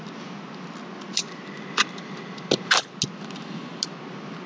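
Tiles of a small 15 sliding puzzle clicking as they are pushed about by hand, about seven sharp, irregularly spaced clicks, the loudest near the middle.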